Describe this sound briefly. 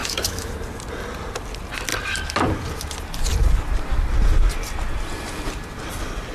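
Hands handling scrap items and hand tools in a pile of junk: scattered sharp clicks and knocks.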